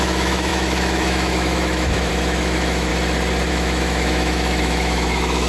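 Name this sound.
car engine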